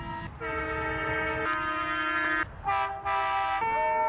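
Diesel locomotive horns sounding in a run of held blasts, each on a different chord and lasting about a second, over the rumble of the train.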